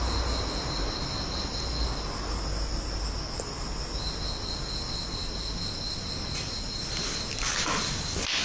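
Crickets chirping in a steady, high, unbroken trill, with a few short scuffing noises near the end.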